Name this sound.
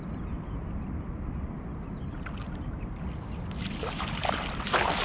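cast net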